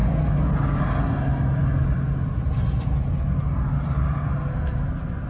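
Car engine idling, heard from inside the cabin as a steady low hum, with a few faint rustles or ticks of paper being handled.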